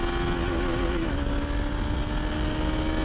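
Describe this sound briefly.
KTM Duke single-cylinder motorcycle engine pulling hard under full acceleration.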